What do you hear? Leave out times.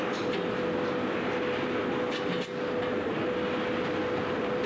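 Steady din of a seafood processing line's conveyors and machinery running, with a constant hum and light scattered clatter.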